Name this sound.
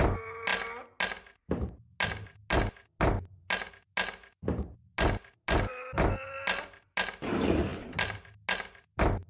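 knocking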